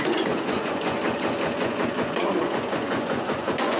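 Small engine of a site dumper, started with a hand crank, running with a fast, even clatter.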